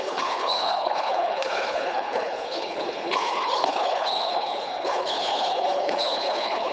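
Pickleball rally: paddles striking the plastic ball in a string of sharp hits roughly a second apart, echoing in a large indoor hall over steady background noise of the hall.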